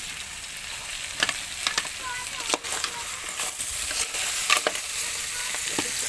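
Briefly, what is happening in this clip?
Crab pieces with onions and turmeric frying in hot oil in a metal pan, a steady sizzle broken by the irregular clinks and scrapes of a metal spoon stirring against the pan.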